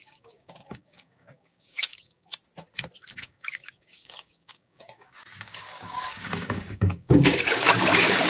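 Soft squelches and small splashes as soaked orange peels are squeezed by hand in a bowl of water. From about five and a half seconds in, the water is poured out of the plastic bowl into a stainless steel sink, a steady splashing that is loudest near the end.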